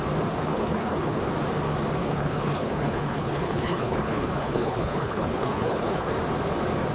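Tatra KT4D tram running on the track, a steady, even running noise with a low hum.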